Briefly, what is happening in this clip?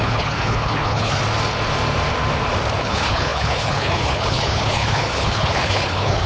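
A self-propelled John Deere forage harvester and the tractor hauling the silage trailer beside it, their diesel engines running under load at a steady drone while the harvester picks up grass for silage.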